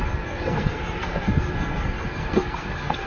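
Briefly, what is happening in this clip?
A steady electrical hum made of several fixed tones, with a faint, evenly repeating high tick over it and uneven low noise underneath.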